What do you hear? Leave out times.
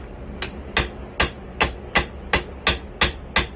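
Small ball-peen hammer tapping on a metal tube held against an outboard lower unit's water pump plate.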